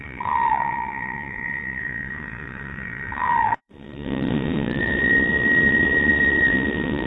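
Bird calls played slowed down. First come two short calls falling in pitch, about three seconds apart. Then, after an abrupt cut to another recording, a single long, steady whistled note.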